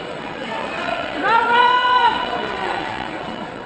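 A spectator's loud, drawn-out shout, held for most of a second about one and a half seconds in, cheering on a runner in the race. Crowd chatter runs underneath.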